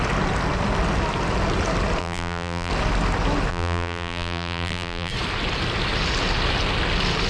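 Zirvak of carrots and chickpeas bubbling and sizzling in a large plov kazan over a fire, under a steady low rumble, with a few knocks of the skimmer against the pot; the hiss grows brighter about halfway through.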